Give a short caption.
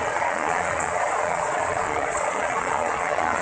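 Steady rain falling, an even hiss, with a few brief ticks.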